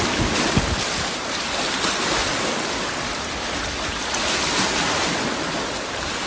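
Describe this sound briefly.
Waves washing against the rocky shore.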